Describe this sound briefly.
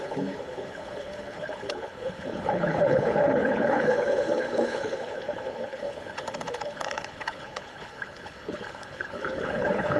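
Scuba diver breathing through a regulator, heard underwater.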